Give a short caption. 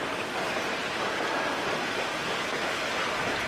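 Steam-hauled train running, heard from aboard a passenger car: a steady rumble and clatter of wheels on the rails, with scattered sharp clicks.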